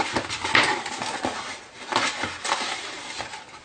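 Paper mailing envelope being handled and opened: irregular rustling and crinkling of paper, with one sharp click about three quarters of a second in.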